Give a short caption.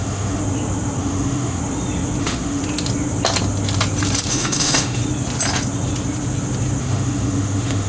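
Metal hand tools and parts clinking and tapping in scattered, irregular bursts, over a steady high insect drone.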